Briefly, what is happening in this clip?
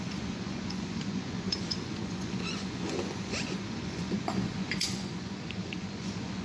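Scattered light metallic clicks and clinks as the steel parts of a gear-type compressor oil pump are handled and taken apart by hand.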